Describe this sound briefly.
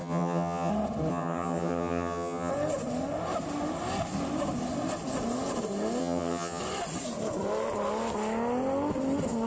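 Drift car engine revving hard, its pitch climbing and dropping over and over as the throttle is worked through the slides, with tyres squealing as the car skids sideways.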